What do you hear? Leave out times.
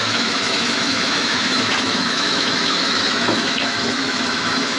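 Kitchen faucet running steadily into a stainless steel sink.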